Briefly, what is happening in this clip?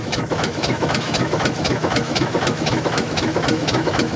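Burrell Gold Medal steam tractor's engine running.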